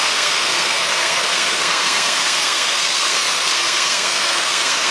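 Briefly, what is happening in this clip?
Iron ore pellets pouring down a lowered ore dock chute into a lake freighter's cargo hold.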